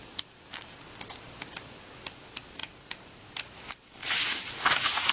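Pages of a paperback picture book being handled and turned: a run of small, irregular paper ticks and crinkles, with a louder papery rustle about four seconds in as a page is turned.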